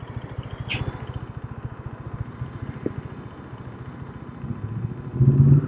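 Vehicle engine idling with a steady low pulsing, then a short louder rev about five and a half seconds in.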